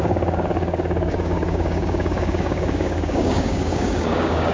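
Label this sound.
helicopter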